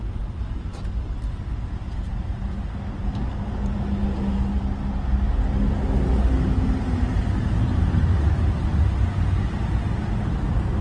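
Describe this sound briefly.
Inside a taxi's cabin.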